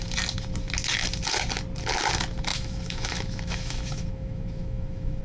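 Foil wrapper of a 2018 Panini Diamond Kings baseball card pack crinkling and crackling as it is opened and crumpled, with two louder crackles around one and a half seconds in; it stops a little after three and a half seconds in.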